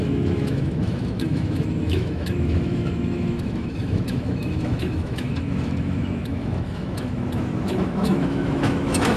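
Steady low rumble of a moving gondola cable car heard from inside the cabin, with scattered light clicks and rattles that come thicker near the end.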